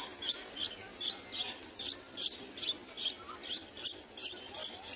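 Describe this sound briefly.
Streak-eared bulbul nestling begging.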